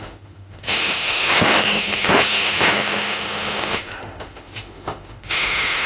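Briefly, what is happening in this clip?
Coil tattoo machine buzzing steadily as its needle inks the skin. It stops and restarts several times, with short pauses between runs.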